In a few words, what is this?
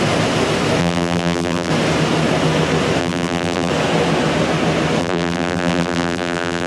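truck engine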